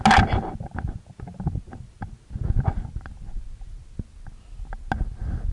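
Typing on a computer keyboard close to the microphone: a string of sharp key clicks with dull low thumps, and a short rush of noise just after the start.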